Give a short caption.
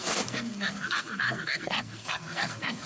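Chow Chow puppy making small dog noises close up, among many short irregular clicks.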